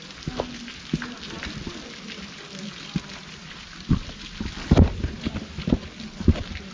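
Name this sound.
footsteps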